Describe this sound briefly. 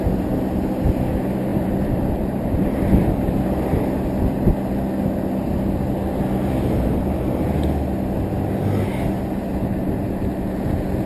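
Wind rushing over the microphone of a camera on a bicycle descending fast on asphalt, with the steady engine hum of a truck driving just ahead. There are a few short knocks along the way.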